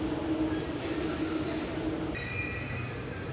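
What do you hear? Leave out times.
DB class 101 electric locomotive at the platform, its machinery humming steadily.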